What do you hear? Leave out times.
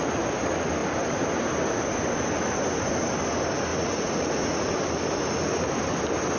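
Steady rush of stream water flowing through a narrow rock channel, with an even high hiss over it.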